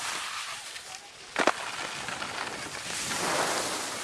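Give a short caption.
Skis hissing and scraping over packed snow, swelling and fading with each turn, with wind on the microphone. A few sharp clicks fall between the turns.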